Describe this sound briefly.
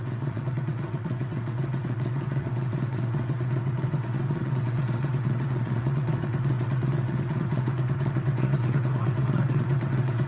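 Honda NSR250R SP two-stroke V-twin idling steadily.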